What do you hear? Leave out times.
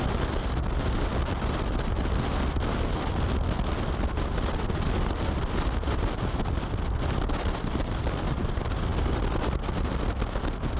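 Car driving at speed, heard from a rear-mounted GoPro: steady wind buffeting on the microphone over road and vehicle noise, with no distinct engine note or events.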